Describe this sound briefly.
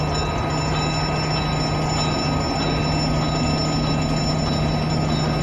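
Level crossing warning bell ringing steadily.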